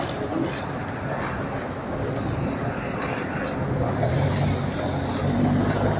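Street traffic noise; from about halfway, a van's engine running close by as it pulls past, adding a low steady hum.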